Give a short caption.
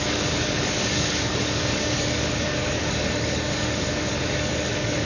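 Steady mechanical rushing noise with a low hum and one steady droning tone, like a running engine or pump.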